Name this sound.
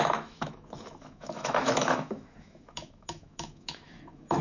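hammer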